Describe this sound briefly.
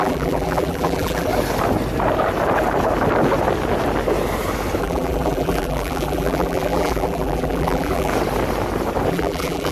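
Wind buffeting the microphone over open sea, with water washing against the boats' hulls and a steady low hum underneath.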